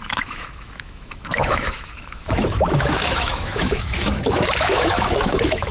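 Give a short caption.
Muffled underwater sound, as heard by a camera below the surface: a faint hiss with scattered clicks and a few short bubbly gurgles.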